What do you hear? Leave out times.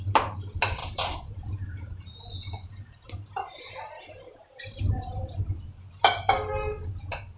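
Wire whisk stirring thick flour-and-jaggery batter in a glass bowl, with soft wet scraping and a few sharp clinks of the whisk against the glass.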